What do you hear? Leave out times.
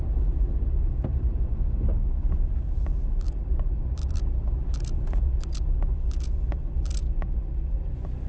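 Jeep Wrangler TJ being driven, heard from inside the cab: a steady low engine and road rumble.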